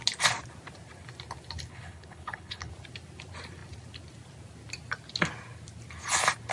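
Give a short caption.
A person chewing and biting into tteokbokki with glass noodles: irregular small mouth clicks.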